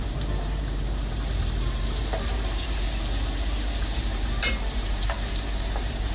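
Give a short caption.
Samosas sizzling steadily as they fry in a pan of hot oil, with a few sharp clinks of metal spoons against the pan as they are turned.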